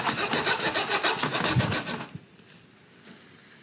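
A spatula scraping and stirring stir-fried chicken around a Wolfgang Puck Plasma Elite 11-inch nonstick wok in quick, repeated strokes. The scraping stops about two seconds in.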